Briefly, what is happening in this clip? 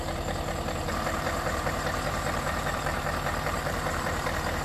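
Scania S520's 16-litre V8 diesel idling steadily.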